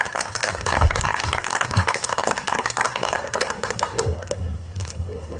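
A small crowd clapping: dense applause that thins out and fades away over about five seconds.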